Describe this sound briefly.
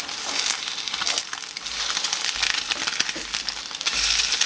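Two eggs frying in oil in a nonstick pan, sizzling with many small crackles, while a utensil works in the pan breaking a yolk and turning the eggs.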